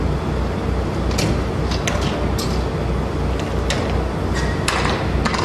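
Metal catches and fittings on a semi-trailer's tarp body being worked by hand: a scattering of sharp clicks and short metallic clanks starting about a second in and coming thickest near the end, over a steady low throbbing drone.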